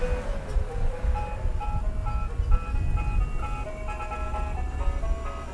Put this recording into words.
Mechanical Horse Ride in Front of Bodega